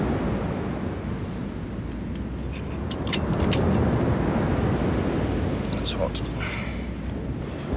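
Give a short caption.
A small gas-canister camping stove burner running under a metal pot, a steady rushing hiss with crackling clicks.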